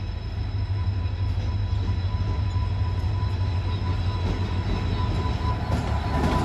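Train hauled by twin EMD diesel locomotives: a steady deep engine rumble with a thin, steady high whine over it, and the rattle of wheels on rails growing louder, with clicks, near the end.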